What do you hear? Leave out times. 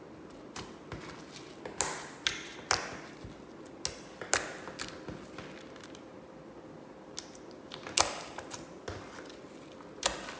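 White slime with mixed-in beads and sequins being kneaded and squeezed by hand, giving irregular sharp clicks and pops in clusters of a few at a time.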